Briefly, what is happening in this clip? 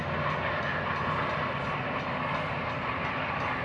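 A train rolling past close by: a steady rumble and rush of wheels on the rails, with faint regular clicks from the wheels over the rail joints.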